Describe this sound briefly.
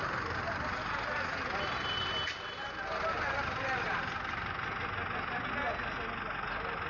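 A motor vehicle engine idling steadily amid street traffic noise, with indistinct voices of a crowd talking.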